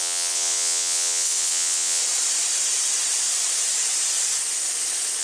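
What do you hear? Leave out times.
Aerogommage (low-pressure abrasive blasting) nozzle blowing compressed air and fine abrasive onto a wooden cabinet door, stripping its finish: a steady, high hiss.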